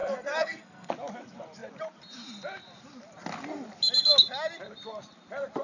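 Voices of players and coaches calling out on a football practice field, with a short high whistle blast about four seconds in, the loudest sound. There are a couple of sharp knocks, one about a second in and one near the end.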